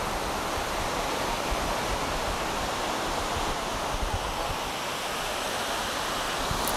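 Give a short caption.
Steady rush of ocean surf on a sandy beach, with small waves breaking, mixed with wind buffeting the microphone as a low, uneven rumble.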